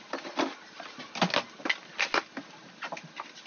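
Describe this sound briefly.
Small objects being handled.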